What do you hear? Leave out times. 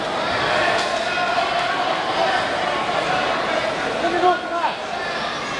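Many voices of a crowd talking over one another in a large, echoing gymnasium hall.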